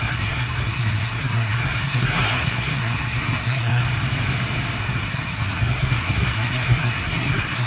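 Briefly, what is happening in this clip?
Steady wind rushing over a helmet-mounted camera's microphone, a low, even rumble of airflow from a skydiver's descent under an open parachute canopy.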